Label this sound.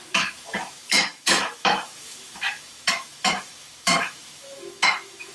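frying pan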